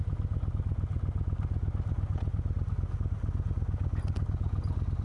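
Yamaha Bolt's 941 cc V-twin engine running at low speed, with a steady, fast pulsing exhaust beat.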